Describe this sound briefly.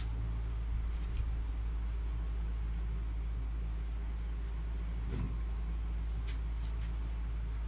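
Scattered small clicks and taps of a utility knife and pick tool working seals out of a hydraulic cylinder's steel gland, over a steady low rumble.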